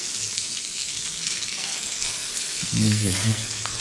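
Steady hiss of a stream of water spraying over dogs to cool them down in the heat.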